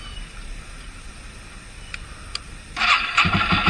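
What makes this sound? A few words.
motorcycle engine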